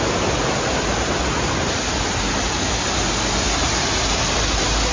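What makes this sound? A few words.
waterfall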